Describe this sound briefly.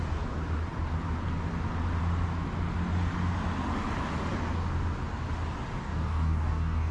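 Road traffic: vehicle engines humming over steady road noise.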